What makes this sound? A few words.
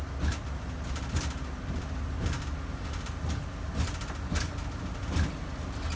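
bus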